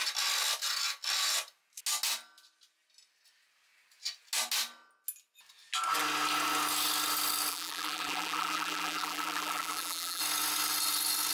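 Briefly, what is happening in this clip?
Short scratching strokes of a steel scriber marking a rusty steel flat bar.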